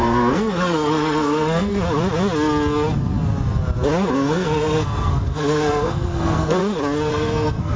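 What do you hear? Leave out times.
2006 Yamaha YZ125's 125 cc two-stroke engine revving hard under riding, its pitch climbing and falling again and again as the throttle is opened and chopped and the gears change, with a few stretches held at a steady high note.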